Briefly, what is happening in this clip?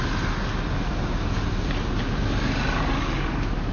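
Steady low rumble of a moving vehicle, with even, unbroken road and engine noise throughout.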